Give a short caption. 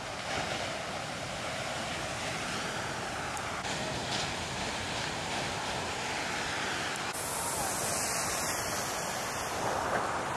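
Heavy ocean surf breaking in a shorebreak: a continuous rushing wash of water that swells in loudness several times as waves crash, with wind on the microphone.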